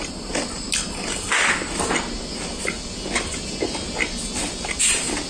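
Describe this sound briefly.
Someone eating rice: a metal spoon and fork clicking and scraping against a ceramic bowl at irregular intervals, over continual close chewing and mouth noises.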